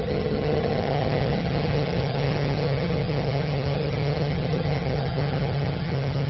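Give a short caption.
Motorcycle engine running at a steady road speed with wind noise over the microphone.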